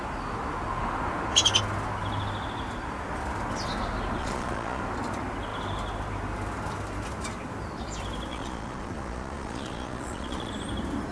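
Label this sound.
canary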